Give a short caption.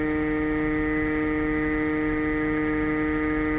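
Electric motor and propeller of a TBS Caipirinha FPV flying wing, heard from its onboard camera as a steady buzzing whine.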